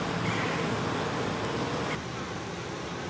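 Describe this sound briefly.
Steady buzzing of a honey bee colony crowding and flying about the entrance to its nest in a tree hollow, many bees close to the microphone.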